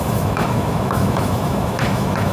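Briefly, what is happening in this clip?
Chalk writing on a blackboard.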